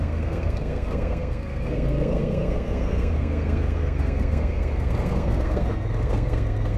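Adventure motorcycle engine running steadily while riding along a gravel road, with tyre and wind noise; the loudness dips briefly about two seconds in.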